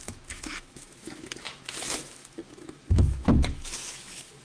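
Cardboard trading-card box in shrink-wrap being handled with light rustling and clicks, then two heavy thumps about three seconds in as the box is set down on the table.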